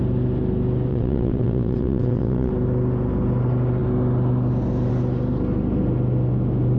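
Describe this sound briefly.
Small engine running steadily at an even speed, a constant low hum with no change in pitch.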